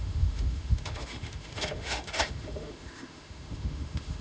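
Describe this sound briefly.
Metal fork and spatula clinking and scraping against a cast-iron skillet, a grill tray and a ceramic platter as roasted potato slices and whole roasted fish are lifted onto the platter: scattered light clinks over a low rumble.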